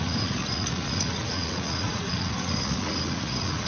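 Crickets chirping at night: a high, thin trill in short repeated pulses, over a low steady hum.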